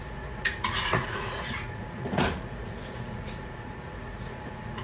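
Cookware clattering as sauce is spooned out of a pan: a knock and scraping a little under a second in, then a single sharp knock about two and a half seconds in.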